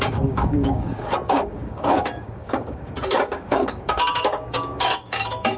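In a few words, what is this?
power tool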